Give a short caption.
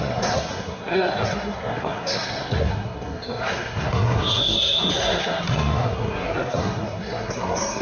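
Ball being struck and bouncing repeatedly in an echoing indoor gym during play, with players' voices calling out throughout.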